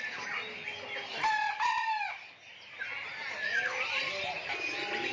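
Caged birds calling, with one loud call holding a steady note about one and a half seconds in, followed by other shorter, sliding calls.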